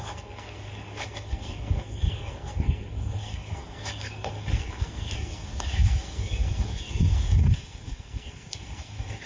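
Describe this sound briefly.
Hands pushing and working a rubber wiring-harness boot and grommet into a car's door jamb.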